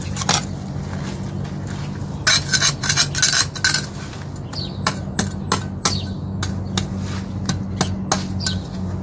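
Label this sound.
hand blade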